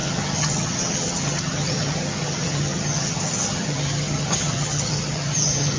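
Steady low rumbling background noise with an even hiss, and short faint high chirps repeating every second or so.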